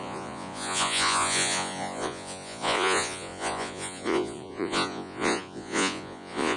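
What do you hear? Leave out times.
A chunk of dry white Turkestan clay crunching between the teeth.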